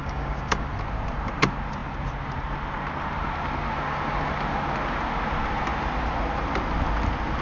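Two light clicks of a small hand tool working behind the steering wheel hub as the airbag is fitted, over a steady low background rumble.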